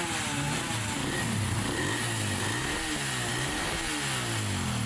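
Suzuki Raider 150 motorcycle's single-cylinder four-stroke engine running, its revs repeatedly rising and falling.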